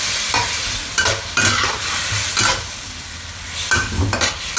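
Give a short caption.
Tomato wedges going into hot oil in a wok.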